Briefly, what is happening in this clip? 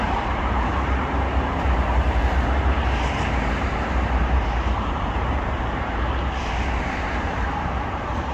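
Steady hum of road traffic.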